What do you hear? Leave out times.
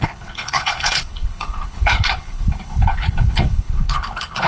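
Rapid light metallic clicking and rattling from working a hydraulic floor jack by its handle.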